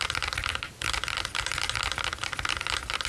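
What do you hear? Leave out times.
Typing on a mechanical keyboard fitted with Akko Sakura linear switches.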